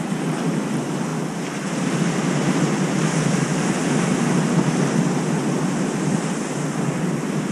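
Ocean surf washing steadily onto the beach, swelling a little in the middle. Wind rumbles on the microphone near the end.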